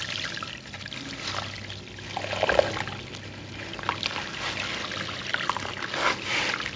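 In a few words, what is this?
water splashing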